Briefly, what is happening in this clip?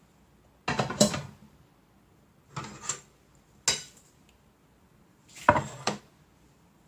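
Dishes and kitchen utensils clinking and knocking against each other in six short clatters with quiet gaps between them.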